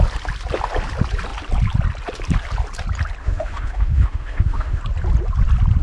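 Wind buffeting the microphone, a low uneven rumble, over the hiss of lake water lapping at the shore, with scattered small clicks and knocks.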